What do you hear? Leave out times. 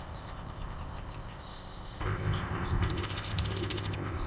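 Small birds chirping repeatedly in quick short calls over a steady low rumble.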